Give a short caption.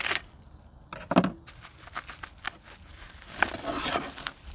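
Bubble wrap crinkling and tearing in short crackly bursts as it is slit with a knife and peeled away.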